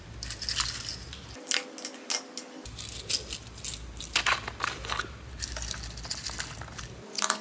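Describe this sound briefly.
Sequins shaken out of small plastic jars onto slime in a plastic tray: a scatter of light, irregular clicks and rattles.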